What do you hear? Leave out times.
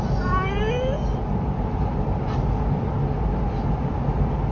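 A dog whining now and then inside a moving car over steady engine and road noise.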